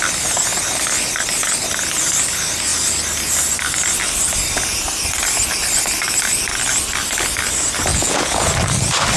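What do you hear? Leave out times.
Fat-capped aerosol spray paint can hissing in long, near-continuous bursts, with many fine clicks in the hiss.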